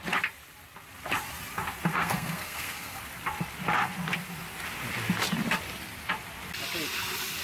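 A long wooden stick stirs pieces of duck in a large aluminium pot of curry over a wood fire, scraping and knocking against the pot while the meat sizzles. About six and a half seconds in, a louder steady hiss starts as water is poured into the hot pot.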